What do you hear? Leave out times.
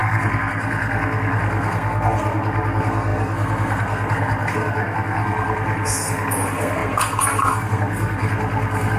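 Panasonic split air conditioner outdoor unit running: a steady compressor hum with the whoosh of the condenser fan.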